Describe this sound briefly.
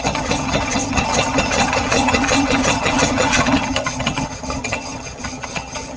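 Small single-cylinder diesel engine being turned over by hand crank.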